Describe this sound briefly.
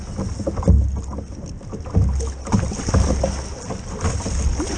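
Wind buffeting the microphone and small waves slapping and knocking against a plastic kayak's hull, in irregular low thumps and splashes over a steady hiss.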